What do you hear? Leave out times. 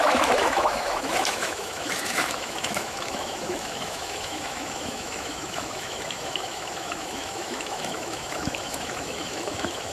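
Shallow stream running over stones.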